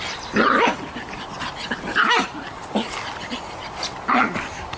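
Pug puppy barking three times in short bursts while playing.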